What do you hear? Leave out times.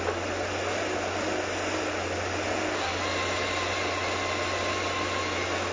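Komatsu XT450L-2 tracked forestry machine's engine running steadily under hydraulic work as its boom positions the felling head on a tree.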